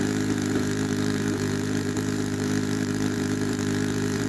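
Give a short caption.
ASP 91 four-stroke glow engine on a model aeroplane running steadily at an even pitch. This is a new engine on its first run-in tanks of glow fuel, after 18 years unused in its box.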